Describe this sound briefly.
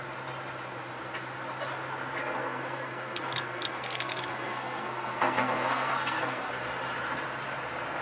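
Hydraulic excavator's diesel engine running steadily as it demolishes a concrete building.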